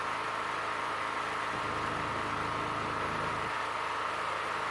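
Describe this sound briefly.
Multipro GG-3900 gasoline generator running steadily.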